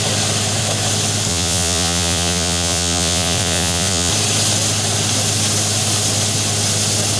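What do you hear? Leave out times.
Borewell drilling rig's engine and air compressor running steadily with a strong low drone and a broad rushing hiss, as compressed air lifts muddy water and cuttings out of the well during development.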